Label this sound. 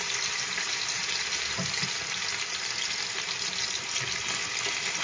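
frying food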